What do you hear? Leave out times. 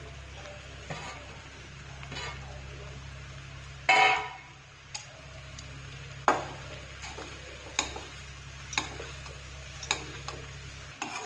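Perforated metal spatula stirring and turning puffed rice with fried potatoes and cauliflower in a metal kadhai: irregular sharp clicks and scrapes of the spatula against the pan, over light sizzling and a steady low hum.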